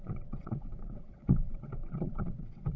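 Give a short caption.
Water splashing and lapping against the plastic hull of a Viking Profish Reload sit-on-top kayak as it is paddled, with frequent small knocks and splashes from the paddle strokes and hull.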